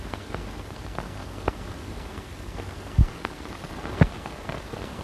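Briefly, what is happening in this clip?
Surface noise of an old film's optical soundtrack.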